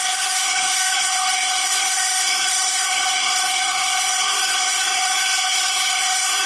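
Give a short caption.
Surface grinder running with a steady high whine while its wheel cylindrically grinds the diameter of an edge finder turning in a Harig Grind-All fixture.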